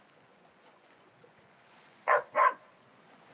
Ardnamurchan Point, Highlands, UK - Unexpected company
On my way to Corrachadh Mor (the little-known westernmost point of Great Britain) I stopped by the nearby lighthouse where two unaccompanied border collies greeted me. No one else was around at the time, and the two dogs followed me around for the rest of the day. We played some fetch and I shared my lunch, it was nice to not be so alone in such an isolated place. I never did find their owners (if they had any), at the end on the way back to my camp site they followed me for quite some time before running off somewhere else. In this recording they were barking at the water for some reason.